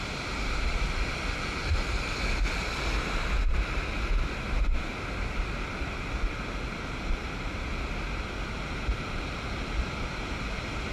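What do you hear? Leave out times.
Small surf breaking and washing through the shallows, a steady hiss of water.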